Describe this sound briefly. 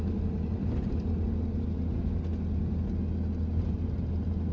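Pickup truck driving at highway speed, heard from inside the cab: a loud, steady engine and road drone.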